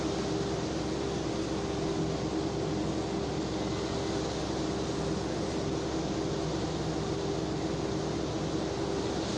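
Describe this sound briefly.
Steady drone of a ship's engines with a constant low hum, over an even rushing noise from the churning propeller wake.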